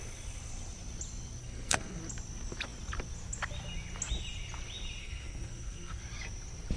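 Spinning reel being cranked on a lure retrieve, with light scattered clicks, over steady low outdoor background noise and a faint steady high-pitched tone.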